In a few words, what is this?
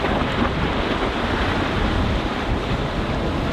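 motorboat engine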